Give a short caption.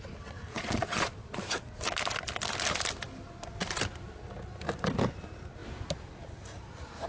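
Plastic blister packs of action figures being handled and shifted against one another.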